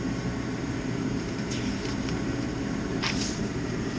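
Paper instruction-manual sheets rustling and sliding under a hand, a faint rustle near the middle and a louder one about three seconds in, over a steady background hiss and hum.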